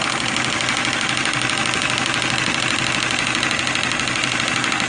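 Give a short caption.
Stuart 10H single-cylinder model steam engine running steadily under steam, driving a small dynamo: a fast, even beat over a constant hiss.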